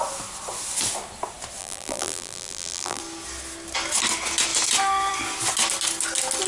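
Flour pouring from a paper bag into a metal hand-held flour sifter, then a dense run of quick clicks and rattles from the sifter being worked from about four seconds in.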